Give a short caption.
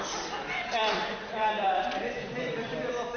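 Speech only: a man talking to the audience.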